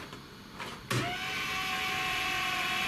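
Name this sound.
floppy drive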